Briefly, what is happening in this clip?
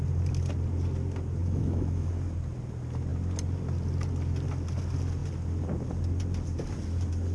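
Boat's outboard motor idling steadily, with wind on the microphone.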